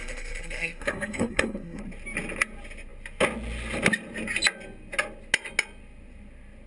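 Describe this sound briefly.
Vintage stock car engine running at low speed as the car rolls slowly through the pits.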